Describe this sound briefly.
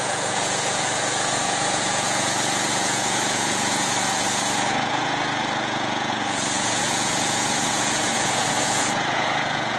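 Small Honda petrol engine of a walk-behind snow sweeper running steadily as the machine clears snow.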